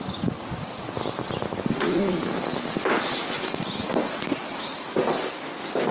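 Small garden birds chirping faintly and high throughout, with a low cooing call about one and a half seconds in. Footsteps and soft knocks run through it, and a pair of sharp clicks about three and a half seconds in, the loudest sounds, come as someone steps in through a glazed door.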